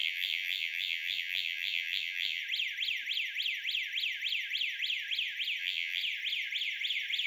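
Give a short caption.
Security alarm siren set off in a test, sounding loud and continuous.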